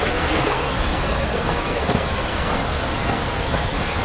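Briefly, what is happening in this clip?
Shallow water running and trickling along a concrete drainage channel, over a low steady hum.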